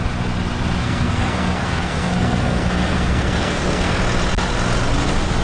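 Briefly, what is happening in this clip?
Street traffic: a vehicle engine running steadily close by, with other vehicles passing.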